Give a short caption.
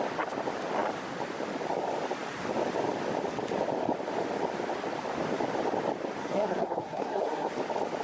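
Ocean surf breaking on a beach, with wind buffeting the microphone: a steady rushing noise.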